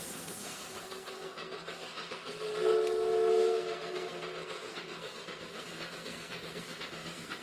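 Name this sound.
steam locomotive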